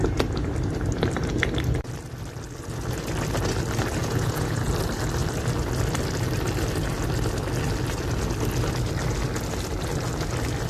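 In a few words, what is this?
simmering curry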